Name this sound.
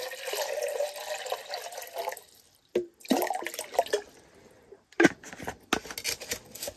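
pouring water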